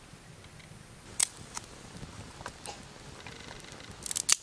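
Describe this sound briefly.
Small fire of dry twigs burning, with scattered sharp crackles and snaps.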